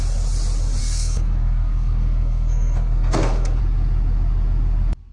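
Compressed air hissing from an air hose blowing chaff off a tractor, over a steadily running engine. The air stops about one and a half seconds in, and a short blast follows about two seconds later. The sound cuts off suddenly near the end.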